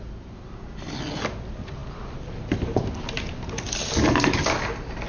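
Hand tools scraping and rubbing on a polyurethane duct panel during measuring and marking, in short rasping bursts with a few clicks. The loudest rasp, about three and a half seconds in, comes as a tape measure blade is pulled out across the panel.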